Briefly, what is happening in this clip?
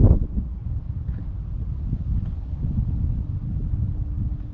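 Gusty wind buffeting the camera microphone as a low rumble.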